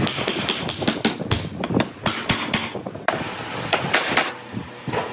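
Solid wooden blocks knocking and clacking together as they are handled and set down on a wooden bench: a quick run of sharp knocks, about five a second, then a short pause and a few more knocks about four seconds in.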